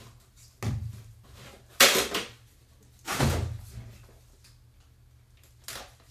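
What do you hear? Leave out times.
A Panini Immaculate trading-card box, cardboard, handled and opened by gloved hands: a run of sharp knocks and thuds as its sleeve and inner box are pulled apart and set down, with rustling in between.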